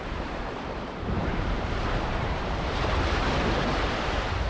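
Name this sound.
ocean waves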